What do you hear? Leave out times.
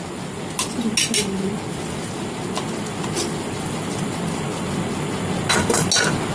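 Steel spoon clinking and scraping against a stainless-steel plate while spreading out a cooked vegetable mixture.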